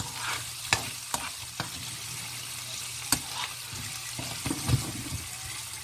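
Diced Spam and carrot sizzling in a nonstick frying pan with a steady hiss, while a spoon stirs them, clicking and scraping against the pan several times.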